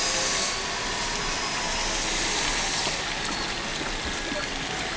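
Steady hiss of water, swelling slightly a couple of times.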